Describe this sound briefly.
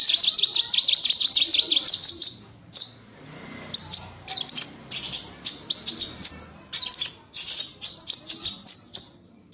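A konin songbird singing nonstop in loud, rapid, high-pitched trills and chattering bursts.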